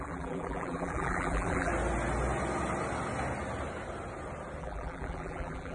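Articulated lorry pulling a shipping container drives slowly past: its diesel engine rumbles under a steady wash of running noise, swelling to its loudest about one and a half seconds in and easing off after.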